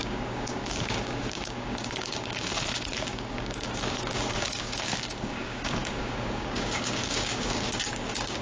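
Clear plastic bag crinkling in the hands as a bagged plastic model-kit runner is handled and moved, a run of irregular crackles.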